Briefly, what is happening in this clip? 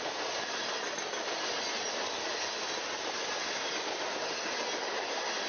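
Freight train of covered hoppers and tank cars rolling past at close range: a steady rumble and rattle of steel wheels on the rails, with scattered clicks as the wheels pass over the rail joints.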